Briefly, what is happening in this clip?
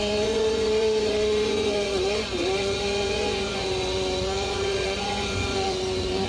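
Stihl two-stroke chainsaw running at full throttle, cutting through a log, its pitch dipping and recovering as the chain bites into the wood.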